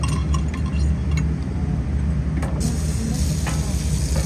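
Restaurant kitchen sounds: a steady low hum, a few light clinks of tableware in the first second or so, then a steady hiss that starts about three seconds in.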